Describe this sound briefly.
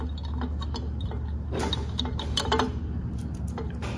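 Scattered light metallic clicks and taps as the parts of a booster-installation jig, a bolt and the jig bar, are handled and fitted by hand onto an aluminium Holley 4150 carburettor body, over a steady low hum.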